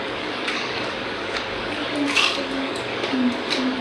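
Hands working wet pakhala (water-soaked rice) in steel bowls, with chewing and slurping: a string of short wet smacks and clicks, the loudest about halfway through, over a steady background hiss.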